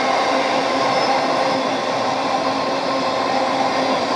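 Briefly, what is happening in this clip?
Container wagons of a long intermodal freight train rolling past at speed, steel wheels running on the rails, with steady high squealing tones from the wheels running through.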